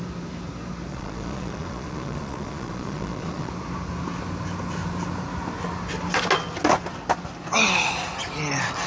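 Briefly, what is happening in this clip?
Skateboard on concrete.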